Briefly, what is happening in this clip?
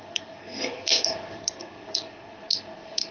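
Lips smacking in a pursed fish-face pout.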